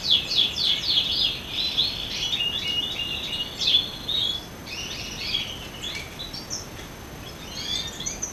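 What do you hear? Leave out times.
A roomful of caged European goldfinches singing and twittering, many birds overlapping.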